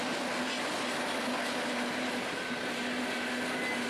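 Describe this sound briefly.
Union Pacific freight train rolling past at close range: a steady, loud rush of steel wheels on the rails under covered hoppers and boxcars.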